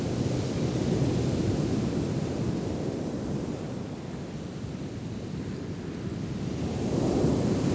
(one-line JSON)
{"title": "Paraporti Beach, Andros, Greece - Paraporte beach on a windy day with high surf", "date": "2019-07-01 18:00:00", "description": "Paraporti beach on a very windy July day, creating a high surf crashing onto the beach. Recording made using a DPA4060 pair to a Tascam HDP1.", "latitude": "37.84", "longitude": "24.94", "altitude": "1", "timezone": "GMT+1"}